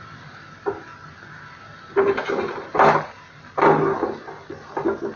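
Wooden spatula knocking and scraping against a steel pan: one small click about half a second in, then a cluster of knocks and scrapes in the second half, two of them loud.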